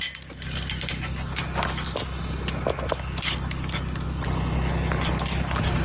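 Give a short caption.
Utility vehicle engine running steadily.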